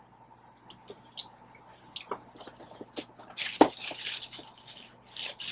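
Biting into and chewing crispy Popeyes fried chicken: scattered small clicks, then a loud crunchy bite about four seconds in and more crunching near the end.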